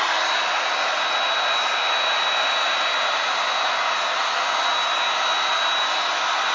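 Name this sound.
heat gun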